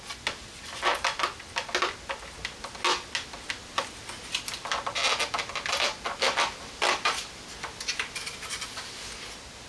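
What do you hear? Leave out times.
A composite fuselage shell being flexed and worked out of its mold by hand: irregular sharp clicks, cracks and creaks as the part releases from the mold surface.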